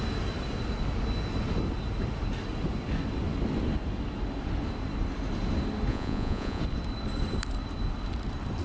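Stadler Variobahn tram passing close by, a steady rumble from its running gear on the rails with a faint steady high whine over it. A single sharp click about seven and a half seconds in.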